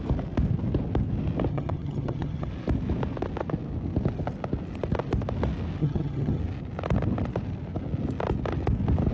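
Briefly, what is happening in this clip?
Fireworks launching and bursting in quick, irregular succession, many sharp bangs one after another.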